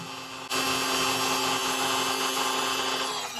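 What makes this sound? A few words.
router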